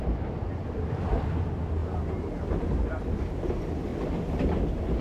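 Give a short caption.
A log flume boat is carried up the lift hill by its conveyor. It makes a continuous clattering rattle over a steady low drone.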